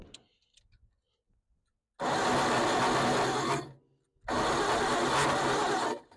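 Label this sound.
tractor starter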